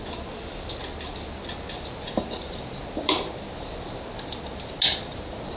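A hot glue gun being handled and reloaded with a glue stick over a glass bowl: four short, sharp clicks and knocks, the loudest about five seconds in.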